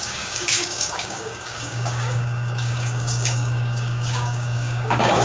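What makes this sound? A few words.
water splashing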